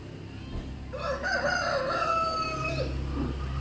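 A rooster crowing once, a single drawn-out cock-a-doodle-doo beginning about a second in and lasting about two seconds.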